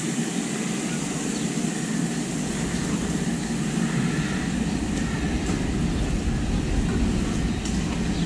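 Street ambience dominated by a steady low rumble of vehicle noise. It deepens about two and a half seconds in, with a few faint ticks later on.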